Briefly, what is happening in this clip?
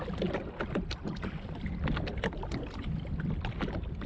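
Small waves slapping and knocking irregularly against the hull of a drifting Sea-Doo GTX jetski, with wind buffeting the microphone.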